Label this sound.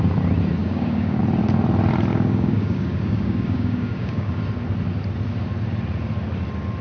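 diesel locomotive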